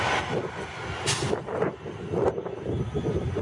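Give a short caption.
Semi-truck pulling a box trailer drives past with its engine running loud and steady.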